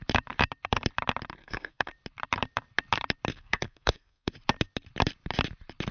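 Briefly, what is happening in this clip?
Downhill mountain bike riding over a rough dirt and leaf-litter trail, heard through a rider-mounted action camera: a dense, irregular clatter of knocks and rattles from the bike and camera mount over bumps, with the tyres crackling over the ground. There are a couple of brief lulls.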